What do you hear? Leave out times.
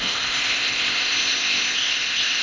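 A light knock.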